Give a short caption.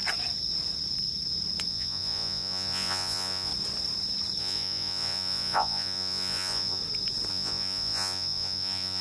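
Insects, likely crickets, trilling in one continuous high steady tone, with a few scattered sharp clicks and light taps over it.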